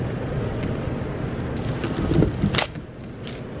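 Handling and rolling noise: a thin plastic food-safety bag pulled off a roll and rustled around a pack of chicken, with sharp crackles about two to three seconds in, and a shopping cart rolling.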